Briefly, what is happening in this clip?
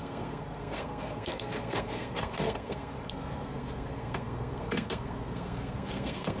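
Unpacking sounds.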